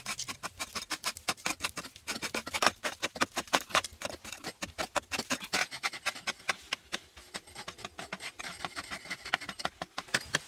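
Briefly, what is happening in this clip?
Hand hoe chopping and scraping into hard dry clay soil, a dense run of quick sharp strikes.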